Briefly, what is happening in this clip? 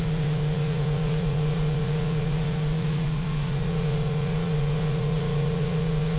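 A steady, unchanging hum made of a few fixed tones, the low one loudest, with nothing else heard.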